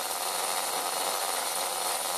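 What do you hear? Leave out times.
Motor scooter's small engine buzzing as it rides along a gravel track, its pitch rising and falling with the throttle.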